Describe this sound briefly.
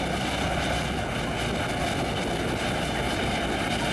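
Claas Lexion 530 combine harvester running steadily while harvesting, a loud continuous machine drone with no changes.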